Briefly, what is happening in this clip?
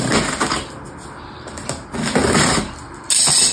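Scissors cutting through packing tape on a cardboard box: several bursts of scratchy scraping and clicking as the blade is drawn along the taped seam.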